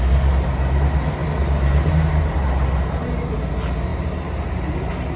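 A GAZ truck's engine running as the truck drives slowly past: a deep, steady rumble, loudest in the first few seconds and easing slightly after.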